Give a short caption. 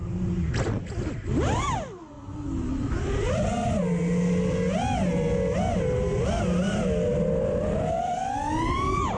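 FPV quadcopter's four iFlight XING 2207 2450kV brushless motors whining, the pitch rising and falling constantly with throttle, with wind noise, heard from the onboard camera.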